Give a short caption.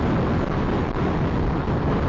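Wind noise on the microphone of a camera mounted on a moving 2010 Triumph Bonneville T100, over the bike's 865 cc air-cooled parallel-twin engine running at cruising speed. A loud, steady rumble with no change through the ride.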